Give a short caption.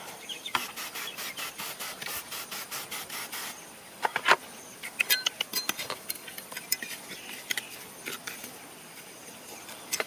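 A hand trowel digging rapidly in wet mud, a fast string of wet scraping strokes.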